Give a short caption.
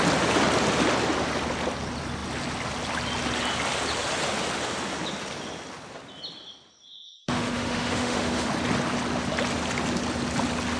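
Boat under way.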